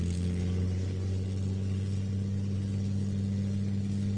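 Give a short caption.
P-51D Mustang's Packard Merlin V12 engine running on the ground with the propeller turning, a steady deep note.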